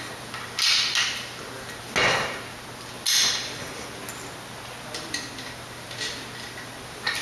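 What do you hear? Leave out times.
Electric hand drill boring through a square aluminium tube and its connector. It runs up in a few quick pulses, its whine rising and dipping.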